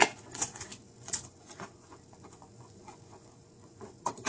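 Hands handling the plastic body of a Sony HW45ES projector still wrapped in its protective film: scattered clicks, taps and crinkles, heaviest in the first two seconds and again in a quick cluster near the end as the unit is turned.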